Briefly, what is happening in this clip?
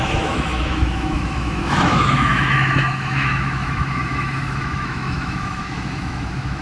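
Cars passing on a concrete-surfaced toll road: tyre noise swells and fades with each vehicle, carrying a faint whine.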